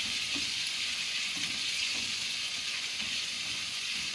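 Mutton masala sizzling in a non-stick pan as freshly added yogurt is stirred in with a spatula: a steady frying hiss with soft scraping strokes of the spatula.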